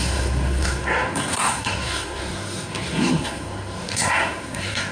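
Metal cutlery clinking and scraping on ceramic dinner plates while eating noodles, with a few sharp clinks, the loudest about one and a half seconds in.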